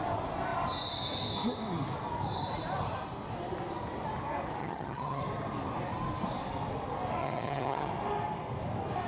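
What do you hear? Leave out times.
Game sound in a large gym during a youth basketball game: the ball bouncing on the hardwood floor under a steady murmur of indistinct voices from players and spectators, echoing in the hall.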